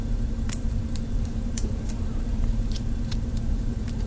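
Light, irregular plastic clicks and ticks as fingers handle a small plastic Beyblade part, over a steady low hum.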